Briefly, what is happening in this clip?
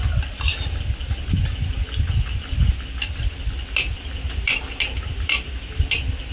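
Kitchen utensils clinking and knocking against pots and dishes during cooking: scattered sharp clicks.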